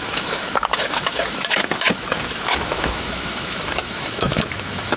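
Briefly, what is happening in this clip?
Steady rain drumming on the tent, with irregular knocks and clinks of cookware being handled: a knife scraping on a wooden chopping board and a stainless steel frying pan being picked up and set on the gas stove.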